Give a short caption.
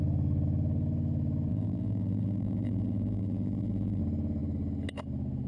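Off-road Jeep's engine running at a low, steady pitch.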